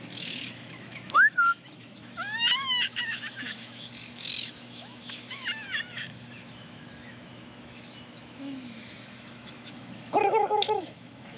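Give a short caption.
Scattered bird chirps in short gliding calls over a steady low hum.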